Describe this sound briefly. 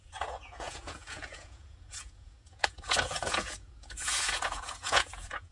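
Paper pages and card of a handmade journal rustling and flapping in irregular bursts as they are handled and leafed through.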